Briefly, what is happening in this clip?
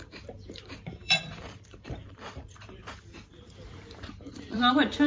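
A woman eating a soft cream-filled kunafa dessert off a spoon: faint chewing and mouth clicks throughout.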